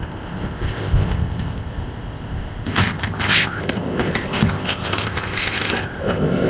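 Wind rumbling on the microphone, with a run of crackling, scraping clicks from about two and a half to five and a half seconds in as grass brushes against the handheld camera.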